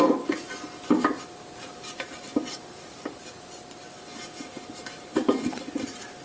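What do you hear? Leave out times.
Cast aluminium oil pan being set onto a motorcycle engine's crankcase over a handmade gasket, giving scattered light metal clinks and knocks as it is shifted into position by hand.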